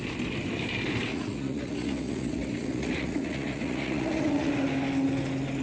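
Legends race car's engine running loudly and steadily at close range, a dense rapid firing. A steadier, higher note joins about four seconds in, and the sound cuts off suddenly just before the end.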